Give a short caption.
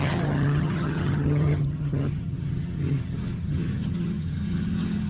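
ATV engine running off-road under constantly changing throttle.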